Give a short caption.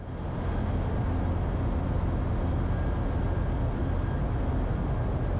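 Steady loud shipboard machinery and ventilation noise.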